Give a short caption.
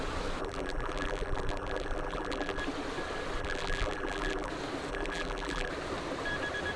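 A metal detector giving short high beeps in quick runs as it is worked over a shallow target, over a steady rush of running water.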